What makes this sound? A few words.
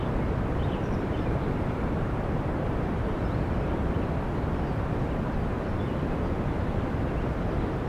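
ambient noise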